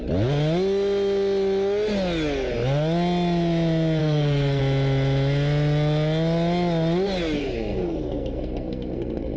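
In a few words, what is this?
chainsaw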